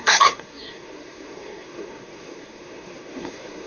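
A dog whining in a few short, high-pitched squeaks within the first half second, the first one falling in pitch. After that there is only faint room noise.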